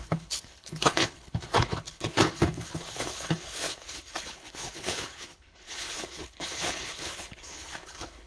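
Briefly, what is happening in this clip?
Bubble wrap being handled and pulled off a wrapped tool.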